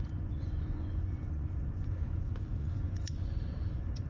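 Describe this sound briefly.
A steady low rumble, broken by four sharp clicks of a lighter being sparked.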